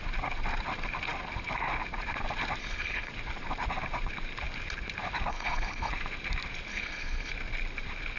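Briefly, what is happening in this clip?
Mountain bike rolling fast down rocky dirt singletrack: steady wind and tyre noise, with stretches of rapid rattling and clicking and a few sharp knocks from bumps.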